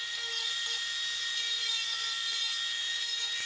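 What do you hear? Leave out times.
Handheld rotary tool switched on and spinning up to a steady high whine, its bit grinding and scratching into the wood as it carves.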